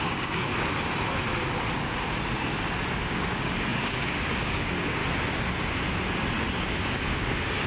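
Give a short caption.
Heavy diesel tractor-trailer trucks passing close by with their engines running, amid road traffic.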